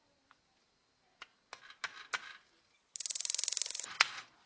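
Small metal parts of a breast drill's gear housing clicking as gears are fitted: a few separate clicks, then a rapid run of ratcheting clicks for about a second, ending in one sharp click.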